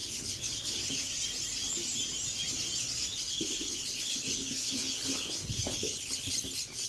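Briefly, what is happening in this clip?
A crowd of hand-fed starling and myna nestlings begging inside cardboard boxes: a continuous, loud chorus of high-pitched cheeps. A few soft knocks of cardboard being handled.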